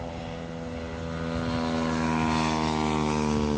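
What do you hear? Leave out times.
Diesel railcar drawing closer along the line.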